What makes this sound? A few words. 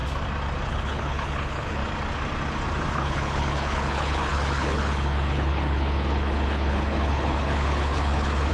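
truck engine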